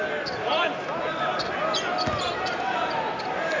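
Arena crowd chatter from many voices, with a basketball being bounced on the hardwood court by a player at the free-throw line, heard as a few short thuds.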